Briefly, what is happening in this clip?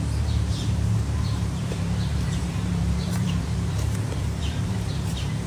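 Small birds chirping, many short high chirps scattered throughout, over a steady low rumble.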